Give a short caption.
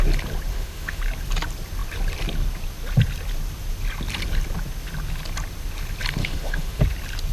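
Kayak paddling: the paddle blades dip and pull through calm water with splashes and drips in an uneven rhythm, over a steady low rumble.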